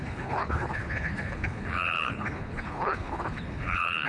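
Green water frog (Pelophylax) croaking with its paired white vocal sacs puffed out. Two short rattling calls come about two seconds apart, one about two seconds in and one near the end.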